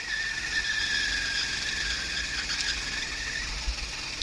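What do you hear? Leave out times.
Onboard sound of a go-kart lapping at speed: engine and wind noise on the kart-mounted camera.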